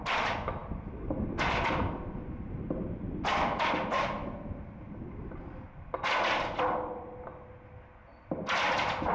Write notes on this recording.
On several occasions I'd noticed that the cables inside a lamp post on the A33 clang interestingly in the wind. It is as though long cables travel inside the lamp-post, and clang and swish around in high winds... it's quite a subtle sound and because it's on a dual carriageway, bordered on each side by dense, fast-moving traffic, I thought that isolating the sound from the environment by using a contact microphone might better help me to hear it. In this recording I attached a contact microphone to the lamp post with blu-tack and recorded in mono to my EDIROL R-09. I think it's amazing - you can really hear the wires twisting about inside the lamp-post, and whipping in the wind. I recorded from outside too, so you can hear the contrast, but I love knowing that this sound is happening whenever there is wind. I also love that it seems like a mistake - none of the other tall lamp posts make this sound, so maybe something isn't secured.